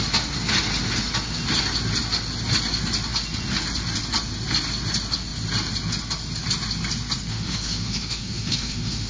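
Fortschritt K-454 pick-up baler working, with a steady rhythmic clatter from its mechanism over the steady running of the towing tractor's engine, getting a little fainter near the end.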